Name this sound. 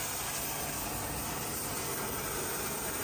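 gas torch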